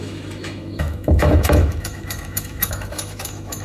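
A metal spatula scraping a baked flatbread off a metal baking sheet, with a knock and thud onto a wooden cutting board about a second in. Then a run of quick crisp clicks, about three or four a second, as a pizza cutter cuts through the crust on the board.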